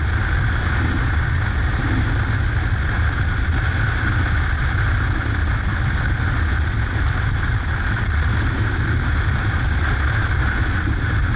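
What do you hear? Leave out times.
Yamaha Ténéré adventure motorcycle riding at a steady cruise, its engine running under heavy wind rumble on the camera microphone.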